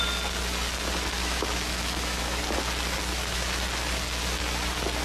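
A doorbell ringing steadily, cutting off about half a second in. After it there is only the old soundtrack's steady hiss and hum, with a few faint knocks.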